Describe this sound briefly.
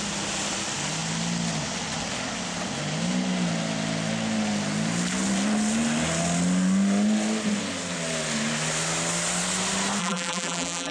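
Supercar engines revving and accelerating across several clips, among them a Ferrari 458 Italia's V8. The engine note climbs and drops again and again.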